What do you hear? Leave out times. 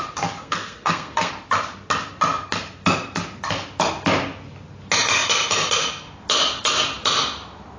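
A wire potato masher mashing avocado in a stainless steel bowl.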